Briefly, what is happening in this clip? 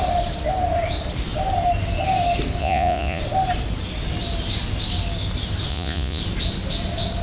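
Outdoor birdsong.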